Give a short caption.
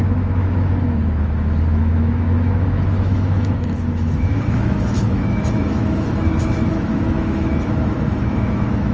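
Heavy diesel truck engine running under load, heard from inside a vehicle cab, its pitch rising and falling as it pulls along.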